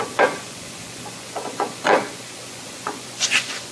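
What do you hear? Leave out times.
Irregular sharp metal clicks and knocks as an R&R puller collet is forced through a worn bearing's outer race in a Toro basket roller, until its lips catch behind the race.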